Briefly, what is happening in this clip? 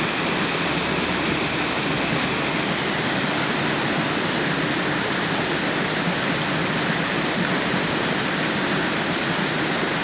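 Steady, even hiss that holds the same throughout, with no distinct calls or knocks.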